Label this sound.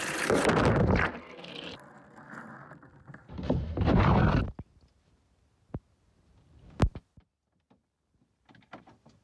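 shower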